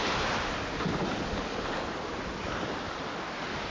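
Small waves washing onto a sandy beach, with wind rumbling on the microphone; the hiss of surf is loudest at the start and eases off after a second or so.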